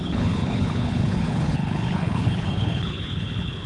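A motor running steadily: a dense low rumble with a thin high whine above it.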